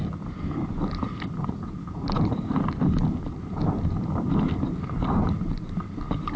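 Windsurf board moving over choppy water, heard muffled through an action camera's waterproof housing: a steady low rumble of water with many irregular clicks and knocks.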